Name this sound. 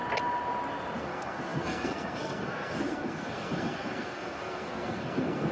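locomotive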